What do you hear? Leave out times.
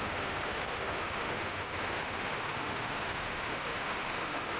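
Heavy rain pouring down onto muddy floodwater that is rushing over the ground: a steady, even hiss.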